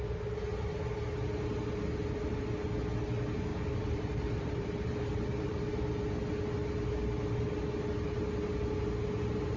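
Liebert (Vertiv) HVAC unit running with its compressors on, giving a steady, even machine noise with a constant humming tone.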